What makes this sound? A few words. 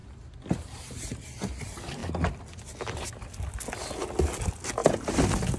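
footsteps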